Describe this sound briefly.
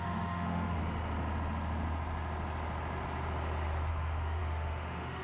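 John Deere 7610 tractor's six-cylinder turbo diesel engine running steadily.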